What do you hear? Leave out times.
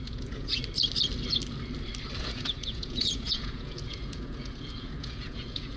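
Small songbirds at a seed feeder giving short, sharp, high chirps, singly and in quick runs.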